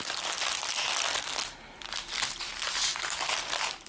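Plastic wrap around bundled strips of diamond-painting drill bags crinkling and rustling as they are pushed across a table and lined up side by side. The crackling pauses briefly about one and a half seconds in and again just before the end.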